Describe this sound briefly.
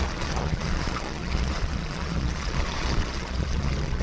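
Wind buffeting the microphone and water rushing and splashing past the hull of a small sailing catamaran under way.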